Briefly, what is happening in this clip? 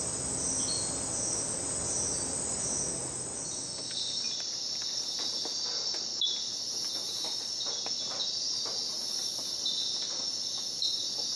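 Steady, high-pitched chorus of night insects.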